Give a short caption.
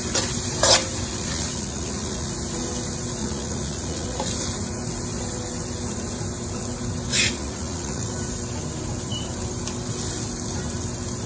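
Stir-fried vegetables sizzling in a hot wok while a spatula scrapes the pan and clinks against the wok and a plate as the food is scooped out, with a dozen or so sharp clicks over a steady hiss. A faint steady hum runs underneath.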